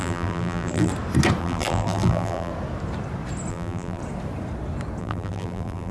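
Fuel filler door of a Mercedes-Benz GLB being pressed and popping open: three sharp clicks between about one and two seconds in, over a steady background hiss.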